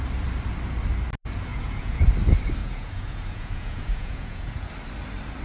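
Outdoor street noise: a steady low rumble of road traffic, with a louder low swell a little before two and a half seconds in. The sound cuts out completely for an instant a little before one and a half seconds in.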